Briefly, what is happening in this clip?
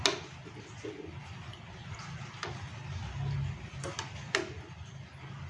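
A utensil stirring chunks of beef lung in broth in a non-stick pan, knocking against the pan with about half a dozen sharp clicks.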